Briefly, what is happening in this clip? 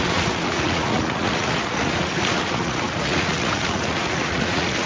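Steady rushing noise of wind on the microphone mixed with the hiss of the Red Spouter hot spring's venting steam.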